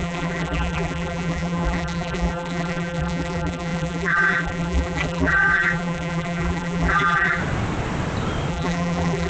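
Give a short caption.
A crow cawing.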